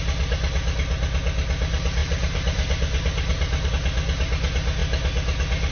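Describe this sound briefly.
Heavy logging machine's engine idling with a steady, even throb.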